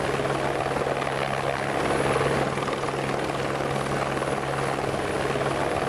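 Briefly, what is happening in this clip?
Light single-engine helicopter coming in low and setting down, its rotors running with a steady low hum and a thin high whine over dense rotor noise.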